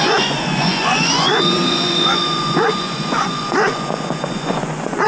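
Dogs barking, about five barks spaced roughly a second apart. Behind them runs the whine of a Multiplex FunCub RC plane's electric motor and 13x6 four-blade prop, which rises in pitch about a second in, holds steady, and drops out shortly before the end.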